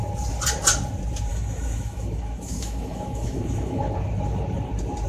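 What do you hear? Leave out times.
Steady low rumble of a moving vehicle, with a faint steady hum and a few sharp clicks or rattles.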